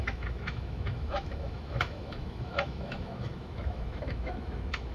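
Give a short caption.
Scattered, irregular light clicks and taps of hands handling the plastic trim and taillight fittings inside a car's trunk.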